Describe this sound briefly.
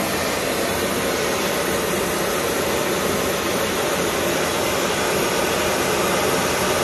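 Eutectic TeroDyn 2000 oxy-acetylene flame spray torch burning and spraying powder: a continuous, even rushing hiss of the flame and gas flow.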